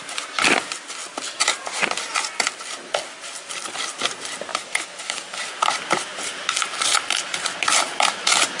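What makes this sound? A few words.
spoon and bowl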